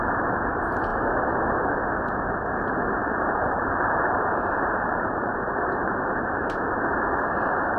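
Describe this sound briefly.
A flaming wok of beef sizzling over a high-flame gas burner, heard slowed down: a steady, dull rushing noise with the high end cut off.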